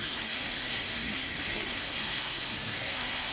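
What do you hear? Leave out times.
High-velocity dog dryer (blaster) running steadily.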